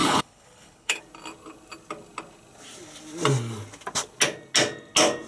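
A steady, loud blowing noise from a tool heating the seized differential drain plug cuts off abruptly about half a second in. Scattered tool clicks follow, then near the end a quick run of sharp metallic clicks, about three a second, as the plug is worked loose.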